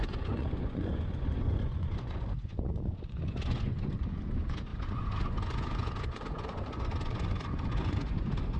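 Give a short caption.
KTM enduro dirt bike engine running under throttle while riding a rough trail, heard close up with wind noise on the microphone.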